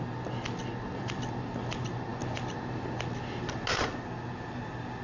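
Kitchen scissors snipping through a rolled log of bread dough filled with cream cheese and walnuts, six crisp snips about two-thirds of a second apart, then one louder knock about three and a half seconds in.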